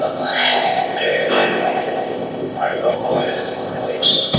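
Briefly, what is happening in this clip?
Indistinct voices of players and spectators echoing in a gymnasium.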